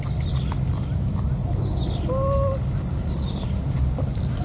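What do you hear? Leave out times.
Baby macaque calling.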